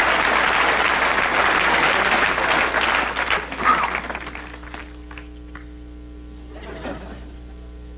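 Studio audience laughing and clapping, loud at first, then dying away about three and a half to four and a half seconds in. A faint steady hum and a few small soft sounds remain.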